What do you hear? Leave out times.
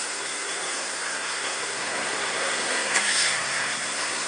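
Eggs, buns and beef patties sizzling steadily on a flat-top gas griddle.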